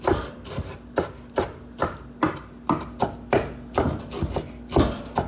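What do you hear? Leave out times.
Chef's knife chopping pumpkin on a wooden cutting board.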